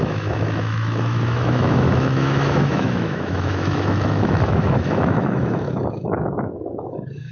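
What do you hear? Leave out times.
Engine and road noise of the vehicle carrying the camera as it drives along a street.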